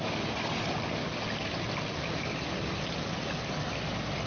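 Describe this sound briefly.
Water rushing steadily down a stone-lined channel and spilling over a small weir.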